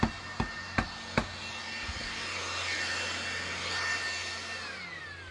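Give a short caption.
A motor-driven air tool, such as a blower, runs with a steady whine and rush of air.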